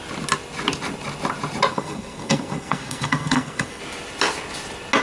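Hand screwdriver undoing the screws that hold a circuit board in a plastic equipment housing: a string of small, irregular clicks and ticks of the tip and screws, with a sharper click about five seconds in.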